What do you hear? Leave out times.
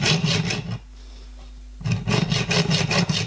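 Hacksaw cutting through a small 12BA threaded screw clamped in a vice, in two spells of quick, short rasping strokes.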